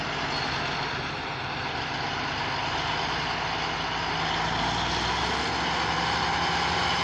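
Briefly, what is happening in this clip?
Diesel engine of a large crawler bulldozer running under load while pushing rock and soil.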